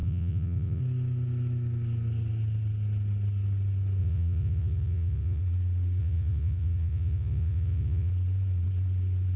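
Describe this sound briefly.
Motorcycle engine heard from on the bike, its note falling slowly as it slows down.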